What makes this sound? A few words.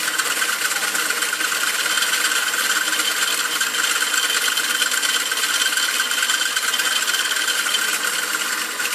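drill press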